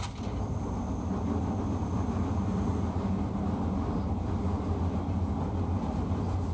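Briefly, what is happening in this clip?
Running noise inside motor car MoHa 209-1004 of a JR East 209 series electric train under way: a steady low rumble of wheels and running gear.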